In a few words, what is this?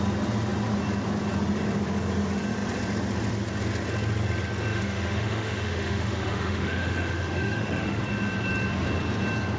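freight train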